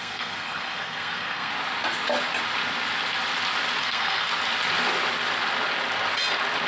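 Coated macaroni deep-frying in hot oil: a steady, strong sizzle from the whole pot. It is broken by a few sharp clicks as it is stirred.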